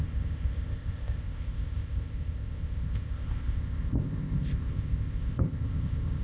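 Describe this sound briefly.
1966 Ford F350 pickup running, heard from inside the cab.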